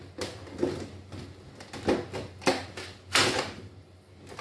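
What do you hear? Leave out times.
Clear plastic wrapping on a fruit hamper crinkling and rustling as hands pull it open. Irregular crackles with a few sharper snaps.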